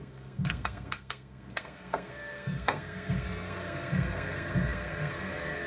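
A few clicks, then corded electric grooming clippers start about one and a half seconds in and run with a steady buzzing hum while shaving the fur on a cat's belly.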